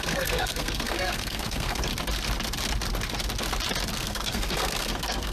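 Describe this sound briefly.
Heavy rain and small hail drumming on a car's hood and roof, heard from inside the cabin as a dense, steady patter of many small hits over road noise.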